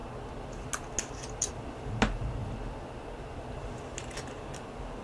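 A few light clicks and taps of a small plastic glitter vial against a plastic tray, with one sharper tap about two seconds in, over a steady background hiss.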